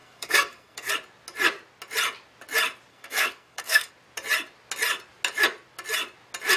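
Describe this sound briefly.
Flat hand file rasping across the edge of a horseshoe letter opener held in a vise, shaping the blade's edge.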